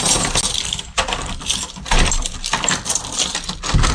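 Keys jangling and clicking as a key works a door lock beside a lever handle, with two dull thumps, one about two seconds in and one near the end.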